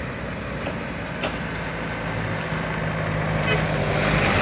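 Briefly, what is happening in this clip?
Diesel trucks on a mountain road.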